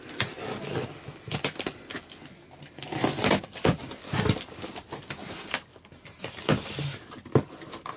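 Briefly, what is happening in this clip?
Small items and cardboard packaging being handled: scattered rustling and clicking, with several sharp knocks.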